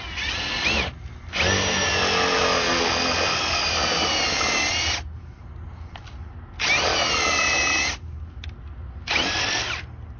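Cordless power driver spinning a swaging bit into the end of a copper refrigerant line, expanding it so another tube can slide inside for a single brazed joint. The motor runs in four bursts, the longest about three and a half seconds, stopping between each.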